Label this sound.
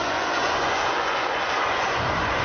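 model jet turbine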